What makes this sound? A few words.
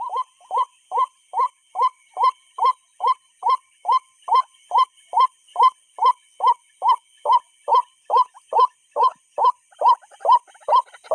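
waterhen call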